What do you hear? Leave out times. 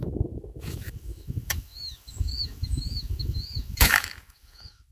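Rifle shots at gophers.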